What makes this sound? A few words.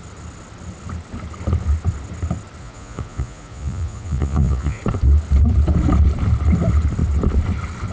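water splashing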